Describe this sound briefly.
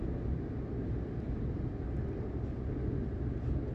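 Siemens Nexas electric suburban train heard from inside the carriage while running at speed: a steady low rumble of wheels on the rails.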